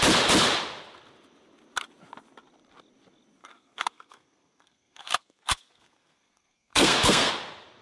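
Two short bursts of rifle fire about seven seconds apart, each a few shots in quick succession that ring out for about a second, very loud. A few faint sharp clicks fall between the bursts.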